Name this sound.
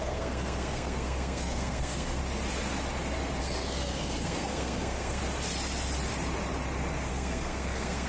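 bottling machinery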